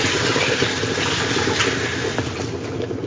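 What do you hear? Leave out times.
Chicken soup simmering under the lid of an aluminium pot on the retained heat of a switched-off hot plate, a steady low bubbling.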